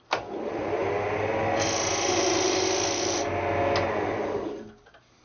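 Wood lathe switched on with a click, its motor hum rising as the blank comes up to speed. A turning tool cuts into the spinning myrtle wood blank for about a second and a half, a bright shaving hiss that starts and stops sharply. Then the lathe is switched off with a faint click and winds down to a stop.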